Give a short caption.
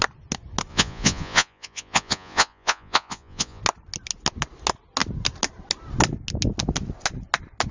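Samba rhythm played as body percussion by two performers: a fast, busy run of sharp hand claps and slaps on the body.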